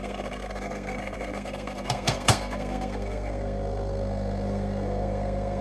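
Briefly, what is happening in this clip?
Several sharp clacks and knocks of the metal portafilter being handled.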